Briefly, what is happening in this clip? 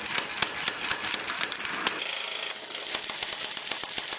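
Mechanical power hammer pounding a hot iron bar with rapid, steady blows, drawing the bar out between its dies.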